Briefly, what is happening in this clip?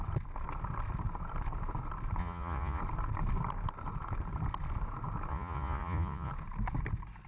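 Wind buffeting and low rumble on a bike-mounted action camera as a mountain bike rides a muddy dirt trail, with scattered clicks and rattles from the bike.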